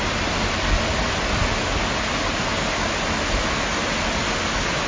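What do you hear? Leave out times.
Water from a tiered rock waterfall splashing steadily into a pond, a continuous rushing hiss.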